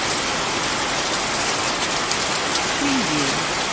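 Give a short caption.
Steady heavy rain, a dense even hiss.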